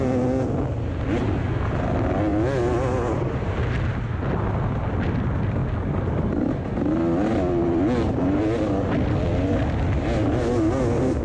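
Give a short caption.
Single-cylinder two-stroke engine of a 2017 KTM 250 XC-W dirt bike revving up and down over and over as it is ridden hard, with short knocks from the bike over bumps.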